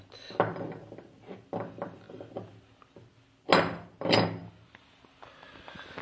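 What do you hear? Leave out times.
Scooter variator parts being handled on a wooden workbench: a run of small knocks and clatters.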